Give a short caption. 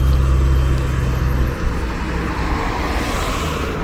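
Road traffic passing on a multi-lane city street.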